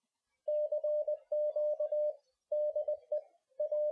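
Morse code: a single steady tone keyed on and off in dots and dashes, starting under a second in, in groups of characters with short pauses between them.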